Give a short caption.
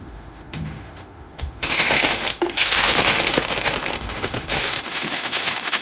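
Kraft cooking paper crinkling and rustling as it is folded and pressed tightly around a thick sandwich.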